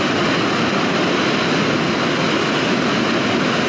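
A river waterfall with its white water rushing steadily and evenly, without a break.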